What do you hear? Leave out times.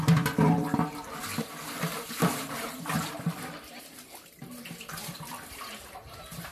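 Water pouring and splashing from a large metal cooking pot tipped into a colander, draining the pot.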